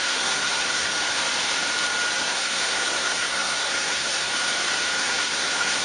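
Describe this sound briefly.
Ikegai NB130P CNC horizontal boring mill running: a steady loud hiss with a constant high whine over it and fainter lower hums.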